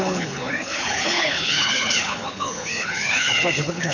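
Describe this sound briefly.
Several people's voices outdoors, overlapping chatter with high, drawn-out calls from children playing.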